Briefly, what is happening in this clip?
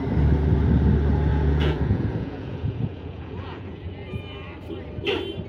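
A truck engine idles steadily.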